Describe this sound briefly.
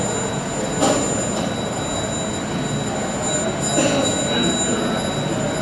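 Steady background noise of a crowded hall, with faint murmuring and a thin, high, steady whine.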